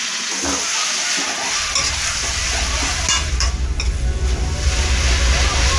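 Sliced onions sizzling in oil in a steel kadai while a spatula stirs them, with a few sharp clicks of the spatula striking the pan, the loudest about three seconds in. A low hum comes in about one and a half seconds in.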